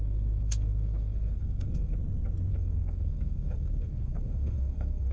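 Low, steady rumble of a DAF truck's diesel engine heard inside the cab, with the indicator relay ticking about three times a second and one sharper click about half a second in.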